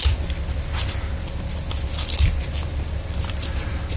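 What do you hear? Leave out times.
Cat tearing at a shredded corrugated cardboard scratcher with its teeth and claws: irregular ripping and crackling of cardboard, with a few sharper snaps.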